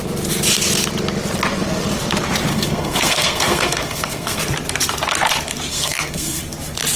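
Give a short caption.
Paper pages of a case file being turned and handled, in a series of short rustles with a few light taps, over a faint steady low hum.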